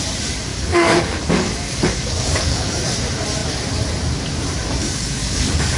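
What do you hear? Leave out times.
A few short knocks and taps as a motorcycle seat's plastic base and foam are handled on a workbench, over a steady hiss.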